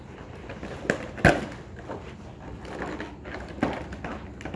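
Low room noise with a few short knocks and clicks from handling, two close together a little over half a second in and a softer one about three and a half seconds in.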